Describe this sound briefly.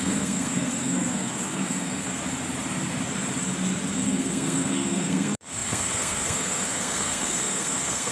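Gas brazing torch hissing steadily while the refrigerant pipework at a fridge compressor is heated.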